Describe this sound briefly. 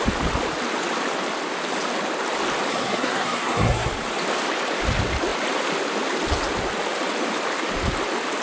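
Freestone stream rushing over rocks in a steady wash, heard close to the water. A few short low thumps come and go.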